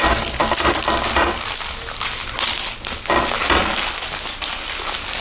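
Plastic courier mailer bag crinkling and rustling in irregular bursts as hands handle it, with one sharp click nearly two and a half seconds in.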